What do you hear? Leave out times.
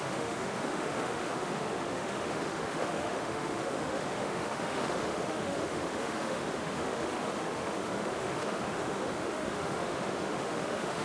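Fast mountain river, the Ursul, rushing over rocks in a steady, loud roar of water.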